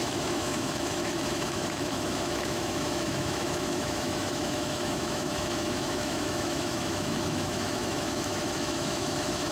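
A steady low mechanical hum, like an engine idling, with a faint constant whine above it; it holds even throughout without changing.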